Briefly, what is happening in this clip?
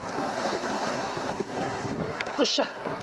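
Steady wind noise buffeting the microphone, mixed with sea surf washing against rocks, in a strong side wind.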